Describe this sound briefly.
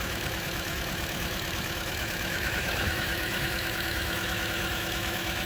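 A 2008 Toyota Corolla ZRE152's four-cylinder engine idling roughly with a misfire, one cylinder barely contributing, while the ignition coils are unplugged one at a time to find the weak cylinder.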